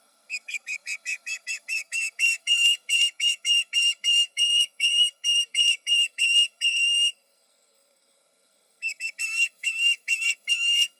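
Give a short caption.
Osprey alarm calls.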